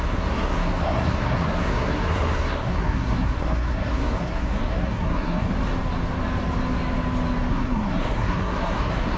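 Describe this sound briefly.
Volvo B7TL double-decker bus under way, heard from the upper deck: its Volvo D7C six-cylinder diesel runs loudly with the whine known to enthusiasts as a 'hoover'. The steady whine shifts in pitch several times as the bus changes speed and gear.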